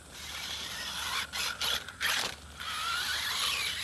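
Axial Ryft RC rock bouncer's electric motor and geared drivetrain whining under throttle as it drives on loose dirt, with several rough bursts in the middle and a whine that rises and falls in pitch near the end.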